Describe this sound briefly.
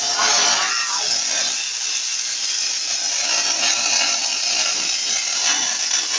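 Tesla coil firing, the blue streamer sparks off its aluminium-duct toroid making a continuous noisy crackling hiss that swells in several louder surges.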